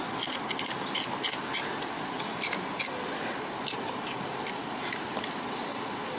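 Small knife blade scraping and nicking the skin and rough bits off a freshly dug pignut, heard as faint, irregular scrapes and ticks about one or two a second.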